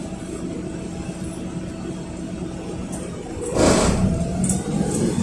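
Inside a LiAZ 5292.67 city bus: its YaMZ-53624 compressed-natural-gas engine idling steadily, then a short loud hiss of compressed air about four seconds in, after which the engine note rises and gets louder as the bus begins to pull away.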